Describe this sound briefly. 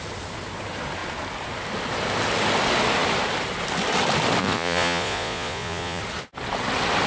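Ocean surf washing onto a beach.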